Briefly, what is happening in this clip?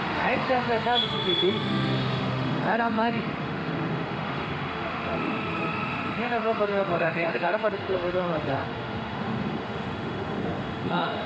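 Steady road and traffic noise from riding through busy city traffic, with a voice heard now and then over it.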